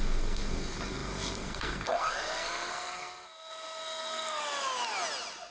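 Electric hand mixer beating egg whites, faint. About one and a half seconds in there are two clicks, then its whine rises in pitch, holds, and falls away near the end.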